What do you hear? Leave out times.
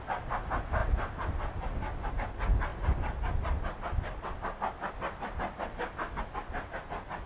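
Steam locomotive working hard.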